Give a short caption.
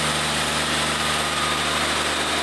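Wood-Mizer LT40 hydraulic bandsaw mill running steadily while its band blade saws a squared cant.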